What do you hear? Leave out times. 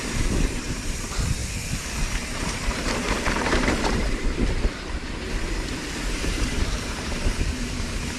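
Wind rumbling over the microphone and tyres rolling over dirt and rocks as a mountain bike descends a trail, with a few sharp clatters from the bike along the way.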